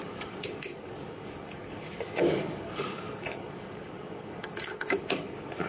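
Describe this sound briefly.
Scattered clicks and knocks of hands and a screwdriver working on the sheet-metal casing and fasteners of an air conditioner's outdoor unit.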